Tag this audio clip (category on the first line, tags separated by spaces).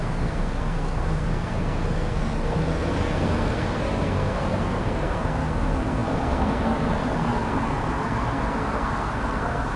Soundscapes > Urban
cars city